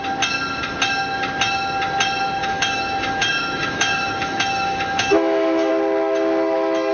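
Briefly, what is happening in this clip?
Diesel locomotive heard from its cab: the engine bell rings with steady, rapid strikes while the locomotive moves.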